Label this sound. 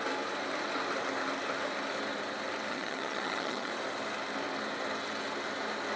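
wood lathe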